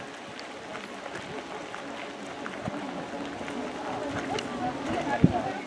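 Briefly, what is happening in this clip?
Indistinct chatter of several people talking at once, with no single clear voice.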